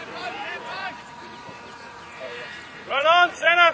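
Voices shouting on an open sports field: faint calls in the first second, then two loud, drawn-out, high-pitched shouts in the last second.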